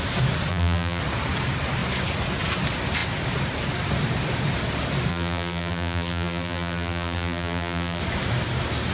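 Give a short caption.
Steady outdoor background noise with a low rumble, and faint voices of people nearby now and then.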